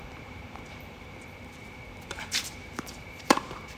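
A tennis ball is struck by a racket in a doubles rally: a couple of fainter hits or bounces, then one loud sharp pop of a flat forehand about three and a half seconds in. A faint steady high tone runs underneath.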